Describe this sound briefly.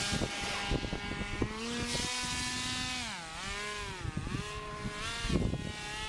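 Paramotor engine and propeller running hard, the engine note rising and falling again and again as the throttle is worked.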